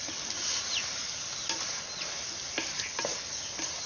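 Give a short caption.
A ladle stirring mushroom masala frying in a clay pot, with a steady sizzle and irregular clicks and scrapes of the ladle against the pot.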